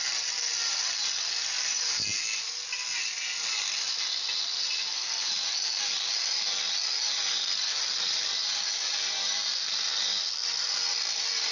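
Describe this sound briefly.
Corded angle grinder cutting and grinding into a rough block.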